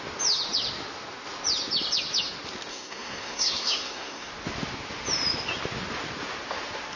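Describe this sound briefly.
A bird calling over and over.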